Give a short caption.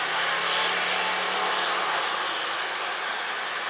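An ambulance van's engine pulls away and accelerates down the road.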